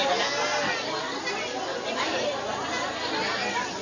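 Many voices chattering at once, overlapping so that no single speaker stands out.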